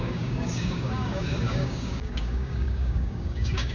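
Indistinct voices over a steady low rumble, with a few short clicks near the end.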